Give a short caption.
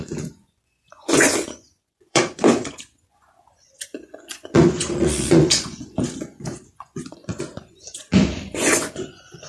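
Close-up eating sounds: wet chewing and mouth clicks of a person eating rice and curry by hand, along with fingers mixing rice on the plate. The sounds come in short, irregular bursts with brief pauses.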